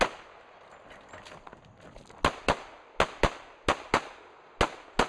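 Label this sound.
pistol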